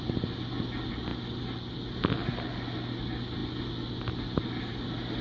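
Steady low hum of a reef aquarium's running pumps and circulation, with a few short clicks scattered through it.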